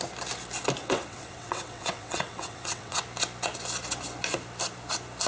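Distress ink pad being dabbed and rubbed along the edges of a piece of paper: faint, light taps and scrapes, two or three a second, at an uneven pace.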